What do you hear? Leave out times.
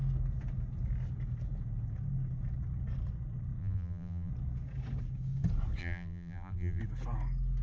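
Car engine running at low speed, heard from inside the cabin while the vehicle creeps along and pulls up to park.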